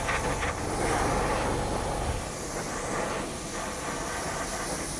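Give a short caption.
Airbrush hissing as it sprays paint.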